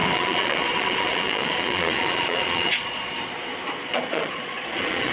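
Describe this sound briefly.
Special-purpose drilling machine running.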